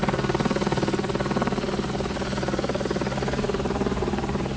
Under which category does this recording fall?
Soundscapes > Urban